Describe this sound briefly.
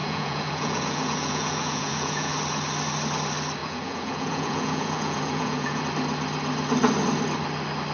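Metal lathe running.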